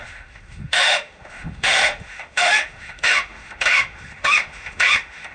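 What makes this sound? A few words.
ratchet wrench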